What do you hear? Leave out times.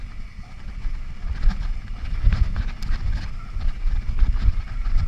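Mountain bike riding fast down a dirt forest singletrack. Wind buffets the camera's microphone in gusts, with tyre noise over dirt and leaves and frequent short rattles and clicks from the bike over bumps.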